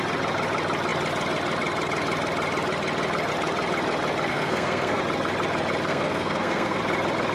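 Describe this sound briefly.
Tractor diesel engine idling steadily, with an even, unchanging running sound throughout.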